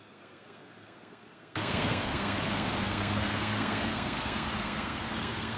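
Four-wheel drive ploughing through deep floodwater: a loud rush of water washing over the bonnet, with the engine's steady hum underneath. It starts abruptly about one and a half seconds in, after faint distant splashing.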